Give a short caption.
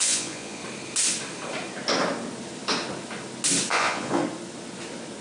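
Kitchen handling sounds at the counter and stove.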